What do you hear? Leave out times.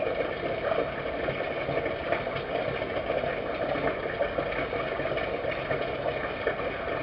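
Steady background hum and hiss with faint scattered clicks from a red fox eating from a dish.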